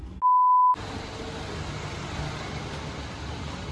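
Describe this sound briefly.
Elevator ride noise.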